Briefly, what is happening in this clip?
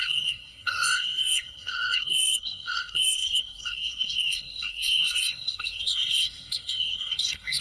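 Bald eagle chittering calls.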